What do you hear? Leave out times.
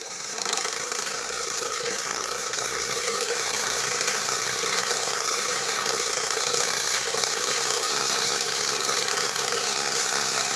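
Homemade bicycle exhaust made of a PVC pipe and a plastic bottle, buzzing like a motorcycle engine as the rear wheel is spun by turning the pedal by hand. It is meant to sound like an old Royal Enfield Bullet.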